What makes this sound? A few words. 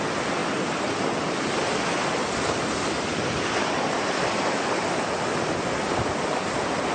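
noise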